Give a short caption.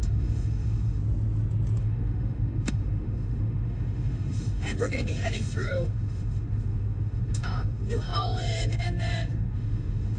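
Low, steady rumble of a car's engine and tyres heard from inside the cabin.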